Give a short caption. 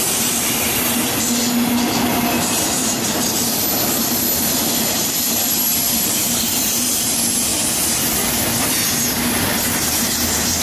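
Intermodal freight cars carrying truck trailers rolling past close by: a steady loud rumble and rush of steel wheels on the rails, with a high-pitched wheel squeal over it.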